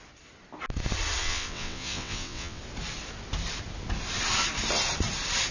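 Flat paintbrush stroking black chalk paint along a wooden panel: the bristles make a steady rubbing hiss with stroke-by-stroke swells. The loudest rub comes about a second in.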